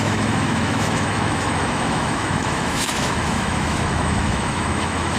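Tennis ball struck by rackets during a rally: two sharp hits about three seconds apart, over a steady low background hum.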